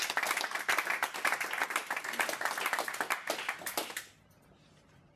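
Audience applauding with a dense patter of many hands clapping, which stops fairly suddenly about three and a half seconds in, leaving low room noise.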